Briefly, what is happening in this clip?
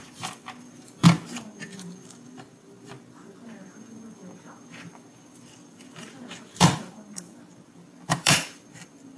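Small clicks and taps of a CD-ROM drive's circuit board and casing being handled while it is taken apart, with three sharper knocks spread through the stretch.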